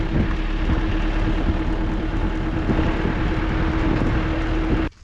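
Truck driving slowly on a dirt track: a steady engine drone under loud road and wind noise through the open driver's window. It cuts off abruptly about five seconds in, leaving much quieter outdoor sound with a few faint ticks.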